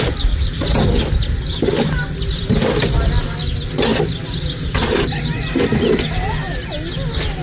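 A series of sharp strokes, roughly one a second and each with a brief rush of noise, over many small birds chirping.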